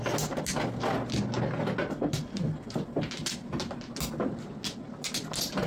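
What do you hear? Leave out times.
Mahjong tiles clacking against one another and the table as players draw, discard and arrange them.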